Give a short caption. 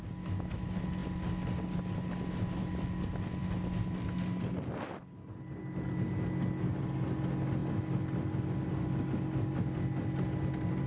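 Suzuki outboard motor running steadily at speed, a droning engine note with a thin whine above it, under wind noise on the microphone.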